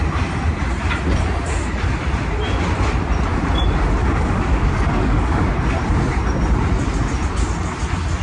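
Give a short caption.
R46 subway car pulling away from a station, its motors whining upward in pitch as it gathers speed.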